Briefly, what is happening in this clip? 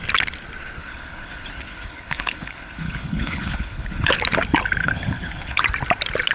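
Choppy sea water sloshing and splashing around a camera at the surface, with many sharp splashes and stretches of low, muffled rumble as it bobs through the waves and dips under.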